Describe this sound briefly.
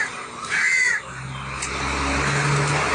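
Crows cawing.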